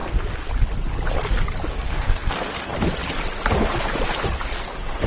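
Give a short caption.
Kayak being paddled through choppy water: the paddle blades splash with each stroke and water washes along the hull. Gusty wind rumbles on the microphone throughout.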